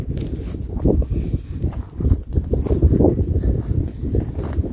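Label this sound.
digging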